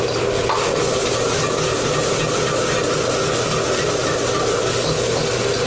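Minced pork sizzling as it is stir-fried in a wok with a metal ladle, frying down until its moisture cooks off, over a steady hum from the gas wok burner. One sharp clank of ladle on wok comes about a second in.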